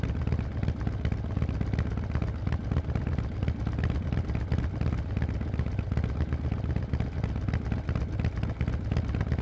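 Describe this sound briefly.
Harley-Davidson Forty-Eight's air-cooled V-twin through Vance & Hines exhausts, running at low throttle with a rapid pulsing beat.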